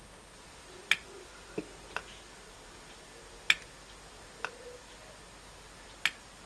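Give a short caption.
Homemade solar mini Stirling engine clicking as it runs slowly.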